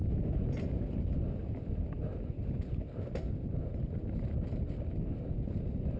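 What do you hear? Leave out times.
Mountain bike descending a dirt forest trail at speed: a steady low rumble of tyres on dirt and wind buffeting the helmet-mounted microphone, with a few sharp knocks and rattles from the bike over bumps.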